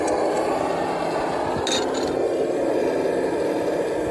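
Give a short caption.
Traxxas TRX-4 RC crawler's electric motor and drivetrain running steadily as it crawls, with scraping and rattling from the tyres and chassis on the terrain.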